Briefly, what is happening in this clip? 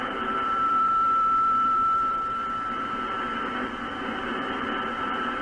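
Radio receiver audio: a steady hiss of band noise with a thin, steady whistle.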